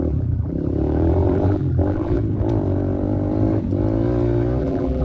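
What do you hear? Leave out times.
Dirt bike engine under way, its pitch rising and falling with the throttle as the bike is ridden over rough ground, with a few short knocks.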